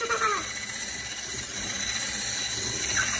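Electric hand mixer running steadily with a high motor whine, its wire whisk beaters churning cake batter in a glass bowl.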